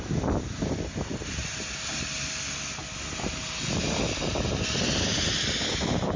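Beyer Peacock W class steam locomotive hissing steam: a steady hiss sets in about one and a half seconds in and grows louder for a second or so near the end, over a low rumble.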